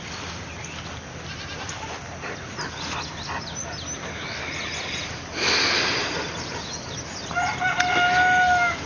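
An animal calling: a short harsh call about five seconds in, then near the end one clear call held on a steady pitch for over a second. A steady high-pitched drone runs underneath.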